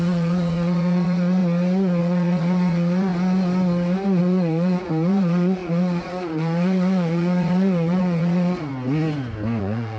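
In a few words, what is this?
dirt bike engine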